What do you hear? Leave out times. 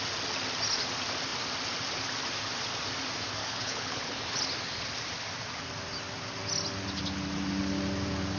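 Field recording of a stream, a steady wash of running water.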